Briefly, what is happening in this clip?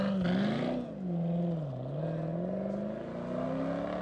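2010 Chevy Camaro SS's 6.2-litre V8 running through an X-pipe with the resonators and mufflers deleted: a low idle rumble.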